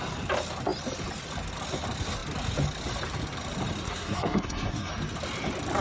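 Steady wash of sea and wind around a fishing boat, with a few sharp clicks and knocks from the heavy rod and reel as a big fish is pumped up.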